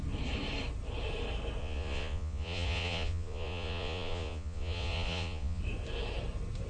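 Cast-iron cross-slide nut with freshly epoxy-cast threads rasping as it is turned by hand along a lathe lead screw. Short scraping strokes come about once a second.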